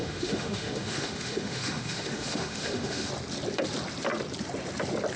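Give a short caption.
Steady wind and water noise on the microphone from a small boat on open floodwater.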